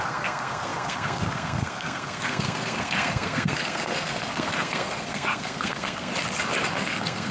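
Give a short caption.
A miniature horse's hooves clopping on dry ground as it pulls a light cart.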